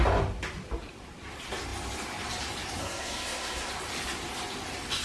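A loud knock, then a kitchen tap running water into the sink steadily for a few seconds before it is turned off.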